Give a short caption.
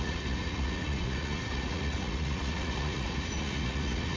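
A fast freight train of covered vans passing close by, with a continuous rush of wheels on rail and rapid clickety-clack over the joints.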